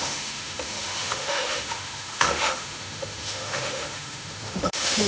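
Boiled chicken pieces sizzling as they fry in a spiced yogurt masala in a nonstick pan, stirred and turned with a wooden spatula, with a few light knocks of the spatula against the pan. The sound breaks off abruptly about five seconds in.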